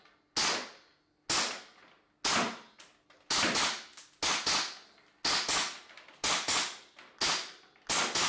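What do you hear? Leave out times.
Tokyo Marui H&K USP gas blowback airsoft pistol firing.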